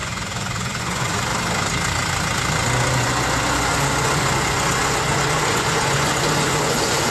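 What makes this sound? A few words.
dump truck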